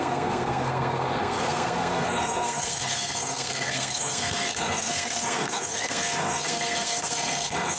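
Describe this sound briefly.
Metal lathe turning a large tiger bronze bushing, the tool taking a rough cut: a steady cutting hiss over the machine's running hum, with a few faint steady tones.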